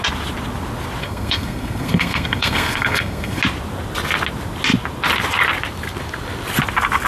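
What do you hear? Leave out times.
Rounded pebbles clicking against one another as they are picked from a pile and set down one at a time on packed earth: about a dozen short, sharp clicks at irregular intervals.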